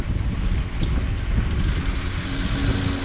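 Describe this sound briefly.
Wind and road noise on a moving bicycle's action camera.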